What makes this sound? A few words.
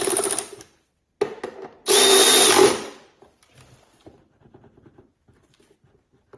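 electric wrench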